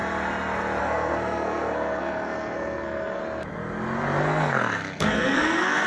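Hot rod engine held steadily at high revs during a burnout, wheels spinning. After a sudden cut, a second vehicle's engine revs as it accelerates, its pitch falling and rising a few times.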